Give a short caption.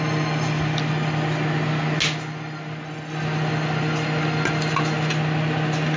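Small electric food processor blending a thick sesame dressing.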